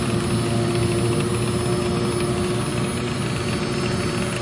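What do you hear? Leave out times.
Hoover Z400 upright vacuum cleaner running steadily over carpet.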